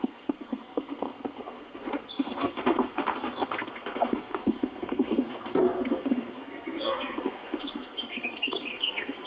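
Hoofbeats of a mare cantering round a jumping course on a soft arena surface, a quick run of dull thuds that is loudest in the middle. Bird chirps come in over the second half.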